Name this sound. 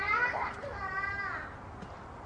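child voice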